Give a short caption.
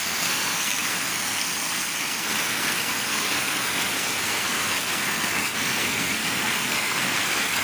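Lohia Corp circular looms running together in a weaving hall.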